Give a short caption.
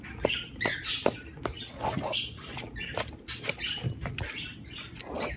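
Sun conure giving a long, irregular series of short, high chirps and squeaks, some sliding down in pitch, with faint clicks in between.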